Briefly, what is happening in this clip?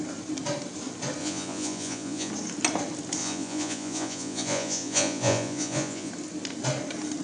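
Diced onions sizzling as they sauté in a nonstick pan, with a wooden spoon stirring and knocking against the pan now and then. A steady low hum runs underneath.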